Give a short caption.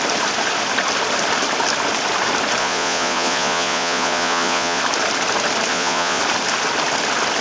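Shallow stream rippling over stones, a steady, even sound of running water with no breaks.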